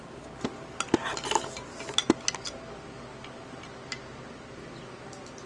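Small metallic clicks and clinks of steel binder clips and their wire handles being handled as thread is passed through them, with a brief rustle of the thread. Most of the clicks come in the first half, then only a faint tick.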